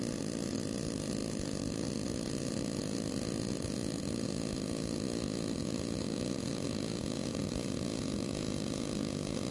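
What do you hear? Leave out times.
Miller-Matic 185 MIG welding arc running a long bead on 1/8-inch mild steel, steady.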